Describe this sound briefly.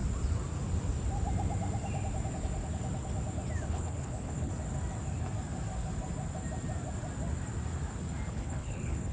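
Evening outdoor ambience: a steady high-pitched insect drone over a low rumble.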